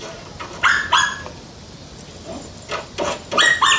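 A dog barking in short yips: two about a second in, then a quick run of several near the end.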